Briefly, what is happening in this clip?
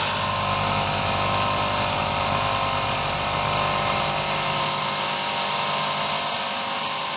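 Shop power tool machining a Delrin plastic part. A motor runs steadily with two short dips.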